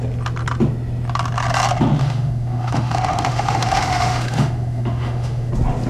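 Wort at a rolling boil in a stainless brew kettle over a propane burner. A steady low hum runs under irregular crackling and bubbling, with two stretches of louder hiss in the middle.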